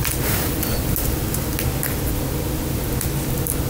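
A handful of faint, scattered clicks from fingernails picking at and peeling the release-paper backing off small adhesive foam squares.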